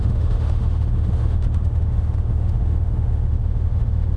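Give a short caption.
Cessna T-41's 210 hp Continental IO-360 flat-six and constant-speed propeller running steadily at low taxi power, heard inside the cabin as a steady low drone.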